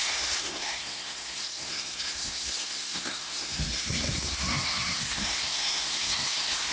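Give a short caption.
Water spraying from a handheld garden-hose nozzle onto a car's alloy wheel and tyre, rinsing off the wash foam.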